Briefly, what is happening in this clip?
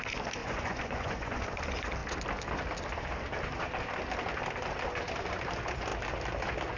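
Busy train-station rush-hour ambience: many commuters' footsteps and a murmur of voices.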